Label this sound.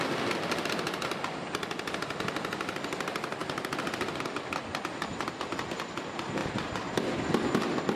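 gunfire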